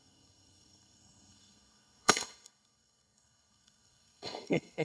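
A Gamo Big Cat IGT gas-piston air rifle fired once, about two seconds in: a single sharp crack, with the pellet striking and knocking over an aluminium drink can close behind it. Near the end, a quick run of short clicks and knocks.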